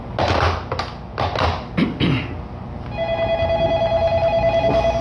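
Phone ringing with an incoming call: a steady, rapidly pulsing ring tone for about two seconds, starting about three seconds in. Before it come a few short knocks and taps.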